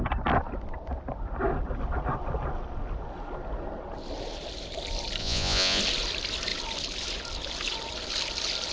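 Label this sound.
water splashing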